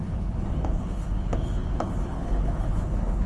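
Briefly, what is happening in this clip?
Stylus tapping and sliding on an interactive touchscreen whiteboard while a word is handwritten: faint, scattered clicks with soft scratching between them.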